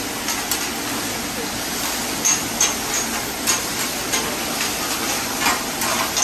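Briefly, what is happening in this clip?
Long metal spatulas scraping and clacking on a large round flat-top griddle as cooks push and turn food, with irregular sharp knocks over the steady sizzle of frying.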